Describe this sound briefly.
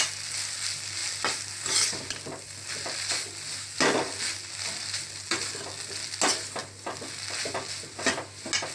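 Stir-fried noodles sizzling in a hot black kadai while a slotted metal spatula tosses and stirs them. The spatula scrapes and clanks against the pan at irregular intervals.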